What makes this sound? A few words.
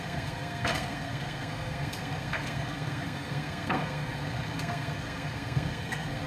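tumble dryer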